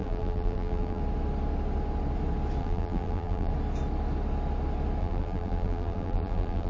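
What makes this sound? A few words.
bus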